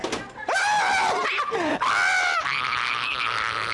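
A person screaming in loud, high-pitched yells, about three in a row, the pitch rising and falling, without words.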